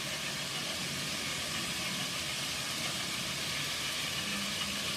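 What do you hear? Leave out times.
N gauge model trains running round the layout.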